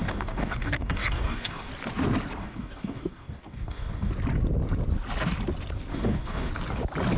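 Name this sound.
jet ski engine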